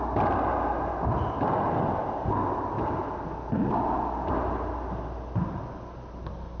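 Racquetball rally: sharp smacks of the ball off racquets and the court walls, each ringing on in the echo of the enclosed court. Several hits come about a second apart, then a pause, then the loudest smack near the end.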